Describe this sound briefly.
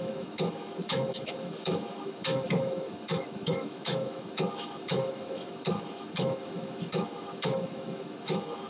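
HP LaserJet M1522nf laser MFP starting up and initialising: a steady machine hum.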